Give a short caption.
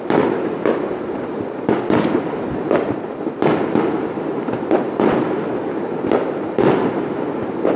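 Aerial fireworks shells bursting in a rapid barrage.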